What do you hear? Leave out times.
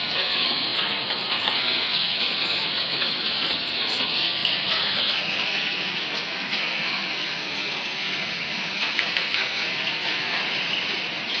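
Steady factory-floor noise from rigid-box making machines and conveyor lines running, heard as an even hiss with no distinct knocks or tones.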